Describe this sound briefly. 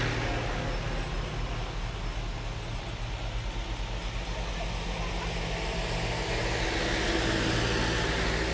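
Tractor engines running as a line of tractors drives past one after another.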